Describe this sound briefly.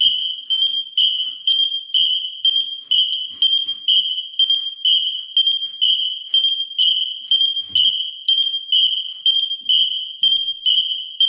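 A bank of X-Sense wireless interlinked smoke alarms sounding their test beeps together, set off from one test button to check that the interlink works.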